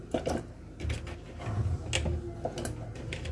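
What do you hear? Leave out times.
Water chestnuts dropped by hand into an aluminium pressure cooker of water, giving irregular knocks and clicks as they land.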